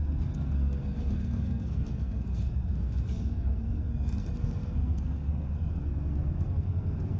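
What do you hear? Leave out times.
Inside a bus coming down a steep, winding mountain road: a steady low rumble of engine and road noise, with the engine's pitch gently rising and falling.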